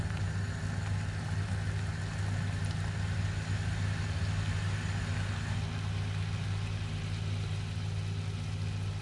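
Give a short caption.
Kitchen batter-preparation sounds over a steady low hum.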